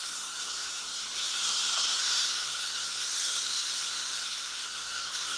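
Small waves washing up and draining back over a fine shingle beach, a steady fizzing hiss that swells a little twice.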